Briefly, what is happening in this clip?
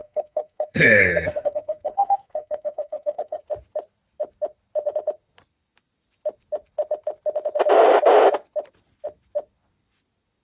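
Keypad beeps from a TYT MD-9600 mobile radio running OpenGD77 firmware: many short same-pitch beeps in quick runs and single taps as its keys are pressed.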